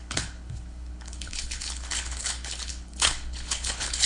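Trading card pack wrappers crinkling and tearing in the hands as packs are opened. Scattered crackles thicken into a denser rustle, loudest about three seconds in.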